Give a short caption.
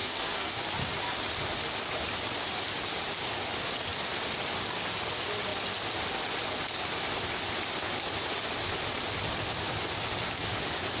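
Steady rain falling on a wet paved street, a constant even hiss.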